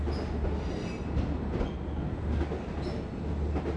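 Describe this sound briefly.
Kawasaki C3 bilevel coaches rolling past at speed, a steady rush of wheels on rail with frequent clacks over rail joints and brief high wheel squeals.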